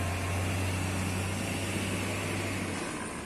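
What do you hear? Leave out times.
Heavy trucks' diesel engines running and passing.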